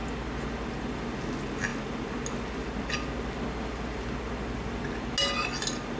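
Close-up mouth sounds of someone chewing a forkful of omelet, with a few faint clicks. About five seconds in, a metal fork clinks sharply against the plate with a short ring, the loudest sound.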